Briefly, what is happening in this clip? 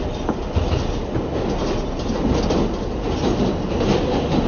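New York City Subway 7 train running along the track, heard from inside the car: a steady rumble of wheels on rail with a faint steady hum, broken by occasional sharp clicks from rail joints.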